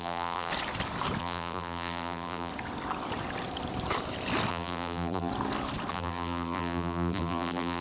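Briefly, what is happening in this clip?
Paddle strokes splashing and dripping, and river chop lapping against a stand-up paddleboard as it moves downstream, over a steady rush of water and some wind on the microphone.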